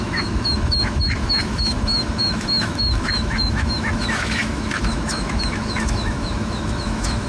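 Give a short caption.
Ducklings peeping.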